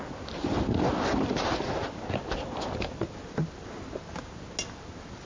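Rustling and light clicking of a goat's pack saddle and panniers being loaded and gear strapped on top, with one sharp click about four and a half seconds in.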